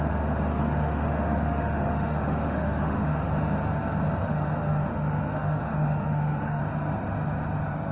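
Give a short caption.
Case 1490 tractor's four-cylinder diesel engine running steadily under load while driving front and rear disc mowers through grass.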